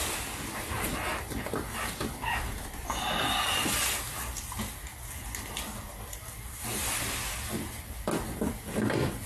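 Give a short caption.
Plastic push-in retaining clips and a plastic windshield cowl panel being pressed into place by gloved hands: scattered clicks and knocks with light plastic rustling.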